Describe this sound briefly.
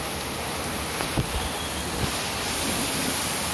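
Heavy rain falling in a steady downpour, hissing on a wet street and pouring off roof edges.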